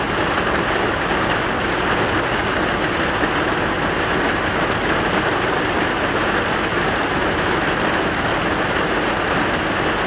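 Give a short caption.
Steady rain falling, an even hiss of drops on surfaces that keeps up without a break.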